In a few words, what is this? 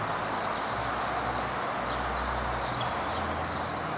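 rooster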